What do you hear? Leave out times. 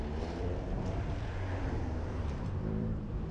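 Loud, steady rumbling wind and road noise on the microphone.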